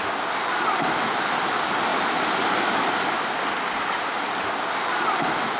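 Shallow surf washing over a sandy beach: a steady rush of water, fading out at the very end.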